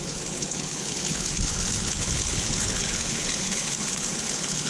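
Salmon patties browning in hot oil in a skillet: a steady sizzle with fine crackling.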